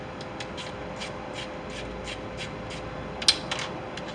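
Handling noise from a 2005 Ford F-150's replacement window regulator: light, irregular clicks and rubbing of its metal rails, brackets and cable as it is turned over in the hands, with a sharper clack about three and a half seconds in.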